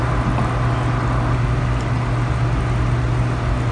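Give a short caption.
A steady low hum, like a running motor or fan.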